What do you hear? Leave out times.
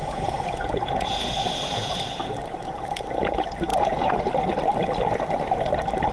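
Scuba diver breathing through a regulator underwater.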